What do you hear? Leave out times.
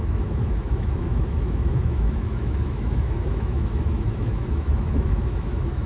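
Steady low rumble of a car cruising on a wet freeway, heard from inside the cabin: tyre and road noise with engine drone.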